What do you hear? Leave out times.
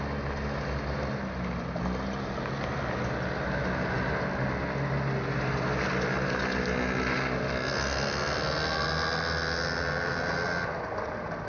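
Small children's quad bike engines running around a dirt track, their pitch rising and falling as the riders speed up and slow for the bends.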